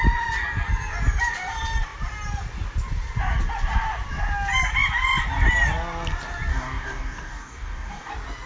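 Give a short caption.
Many gamecocks crowing, their crows overlapping one another.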